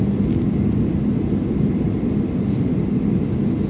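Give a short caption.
Steady low rumble in the cabin of a Boeing 777-300ER on the ground, its GE90 engines running at taxi power, with a few faint clicks.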